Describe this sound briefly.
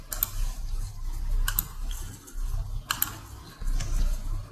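Scattered clicks of a computer mouse and keyboard, about a dozen at irregular intervals, over a faint low hum.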